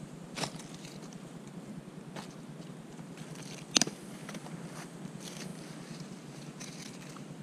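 Small wood campfire crackling, with a few scattered sharp pops; the loudest, a single crisp pop, comes about three and a half seconds in.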